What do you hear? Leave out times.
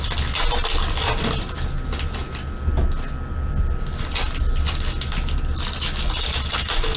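Foil wrapper of a 2014 Bowman Chrome football card pack being torn open and crinkled by hand.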